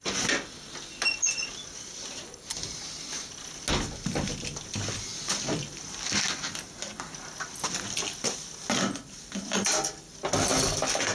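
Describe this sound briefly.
Replica Auto-ped scooter being handled, with irregular knocks and clatter.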